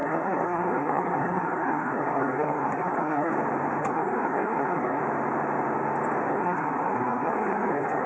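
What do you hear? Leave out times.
Steady cabin noise inside an Airbus A320 in flight: the jet engine and rushing airflow heard as an even hiss with a low hum under it.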